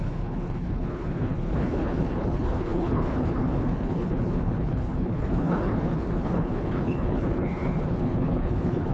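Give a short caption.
Steady low drone of the car ferry Sunflower's machinery running at the pier before departure, with several steady hum tones and a constant rush over them.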